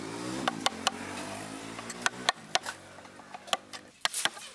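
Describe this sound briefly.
Small hatchet chopping and paring a hardwood gun-stock blank.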